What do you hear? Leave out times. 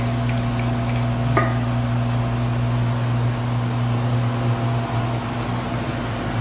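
Webb Champ CNC vertical mill running with a steady electrical hum from its motors and drives while its table is jogged along the X and Y axes.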